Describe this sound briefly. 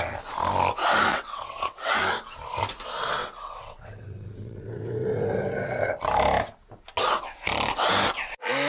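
A fishing cat growling, a rough continuous growl broken by several sharp, noisy outbursts.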